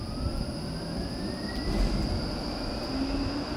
Sound effects > Vehicles
A tram leaving in Tampere, Finland. Recorded with OnePlus Nord 4.
tram, transportation, vehicle